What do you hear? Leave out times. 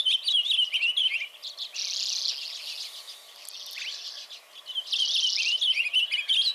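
Pine grosbeak singing.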